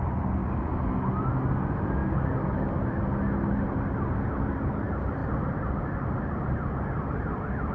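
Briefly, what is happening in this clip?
A faint siren rising and falling in pitch.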